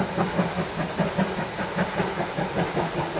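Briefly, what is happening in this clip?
Steam locomotive approaching under power, its exhaust beats coming in a quick, steady rhythm that grows steadily louder as it draws near.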